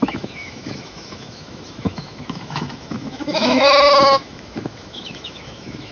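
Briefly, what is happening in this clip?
Zwartbles lambs bleating, about five or six calls spread out with quiet gaps between.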